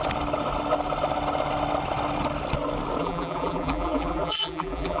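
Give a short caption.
Motorcycle engine running steadily on the move.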